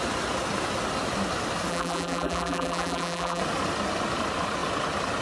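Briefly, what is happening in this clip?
Engines of parked emergency vehicles, fire trucks and an ambulance, idling steadily at the roadside.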